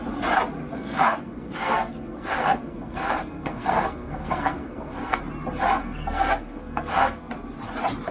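Dry cat kibble being scooped through a tray of pellets: a rattling scrape repeated about three times every two seconds.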